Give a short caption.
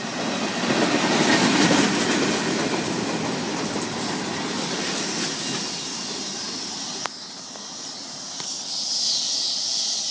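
Freight train of tank cars rolling past close by: the steady rumble and clatter of steel wheels over the rail joints, swelling louder a couple of times.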